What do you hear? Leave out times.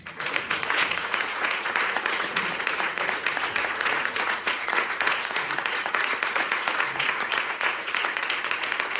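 Audience applauding in a hall.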